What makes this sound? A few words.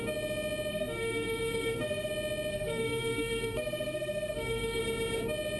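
siren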